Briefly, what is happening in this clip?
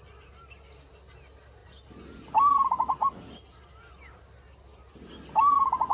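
Zebra dove (perkutut) cooing.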